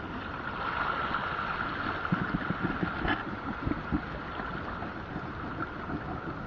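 Water lapping against a small boat's hull in light wind, with a few soft knocks and one sharp click a little past the middle.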